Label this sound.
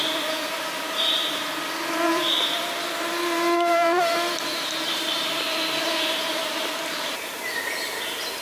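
insect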